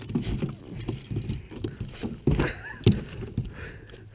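Irregular knocks, clicks and rattles of fishing tackle and the small boat while a small fish is fought on the line beside the boat, with two louder thumps about two and a half and three seconds in.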